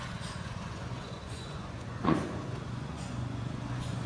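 KTM Duke 390's single-cylinder engine idling through its exhaust with the baffle removed, a low, fast-pulsing note. About two seconds in there is one sharp, brief louder sound, and the note firms up slightly toward the end.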